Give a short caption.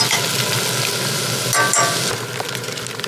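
Pepperoncini and other breakfast food sizzling in a frying pan, with a utensil clicking and scraping against the pan as it is stirred.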